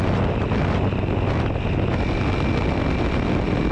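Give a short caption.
Dirt bike engine running steadily at road speed in the upper gears, mixed with heavy wind noise on the microphone.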